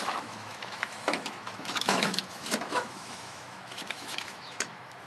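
Irregular knocks, clicks and clatters of a stripped radio's metal chassis and circuit board being handled on a pickup truck bed, the loudest knock about two seconds in.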